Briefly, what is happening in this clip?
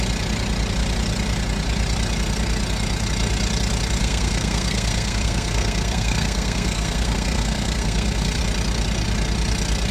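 Excavator's diesel engine running steadily at an even pitch and level.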